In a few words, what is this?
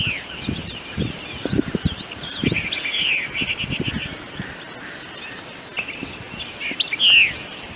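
bird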